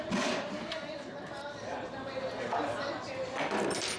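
A few sharp knocks from work on the machine, the loudest about half a second in and more near the end, over people talking in the background.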